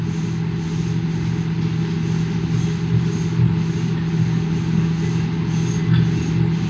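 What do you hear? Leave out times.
Steady low hum and hiss of an old tape recording of a room, with a faint regular pulsing in the hiss.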